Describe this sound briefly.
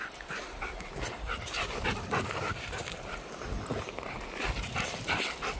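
A dog panting, with footsteps crunching on a gravel path.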